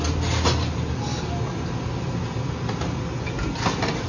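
Restaurant kitchen noise behind a steel serving counter: a steady low hum of kitchen equipment with a few light clinks of crockery and utensils, the sharpest about four seconds in as a bowl is set down.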